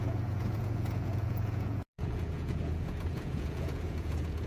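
Steady low engine drone and tyre noise from inside the cab of a vehicle driving on a wet road. It drops out for an instant about two seconds in.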